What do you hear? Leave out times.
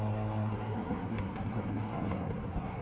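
Mercury racing outboard on a Formula Powerboat tunnel hull running at race speed, heard from inside the cockpit.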